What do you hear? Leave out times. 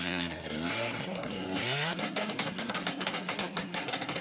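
A car engine revved hard through a loud exhaust in quick blips.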